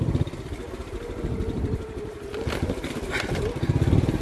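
Motorbike engine running steadily while riding a rough dirt track, with a few brief knocks near the middle.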